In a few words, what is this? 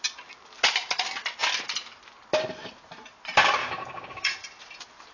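metal clanking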